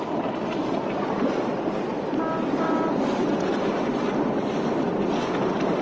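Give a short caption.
Steady rushing wash of water.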